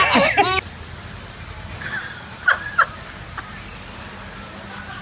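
High-pitched baby laughter in quick bursts, cut off under a second in. Then low background with two short, sharp sounds close together near the middle.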